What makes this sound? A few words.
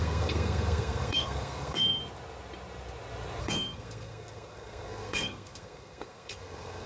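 hammer on anvil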